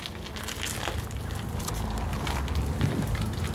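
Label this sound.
wind noise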